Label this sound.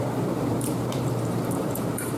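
fork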